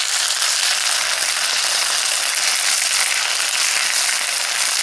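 Food frying in oil in a pan on a campfire: a steady sizzle with fine crackling.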